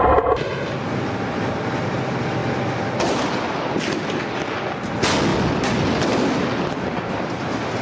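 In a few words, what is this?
tank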